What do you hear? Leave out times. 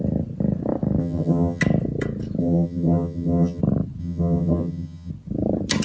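Domestic orange tabby cat purring loudly and continuously at close range, with a low, pulsing rumble. Occasional short rustles and clicks come through over it.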